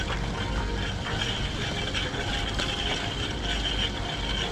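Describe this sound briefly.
Wind rushing over the action camera's microphone and the cyclocross bike's tyres rolling on asphalt at speed, with a few faint knocks from the bike.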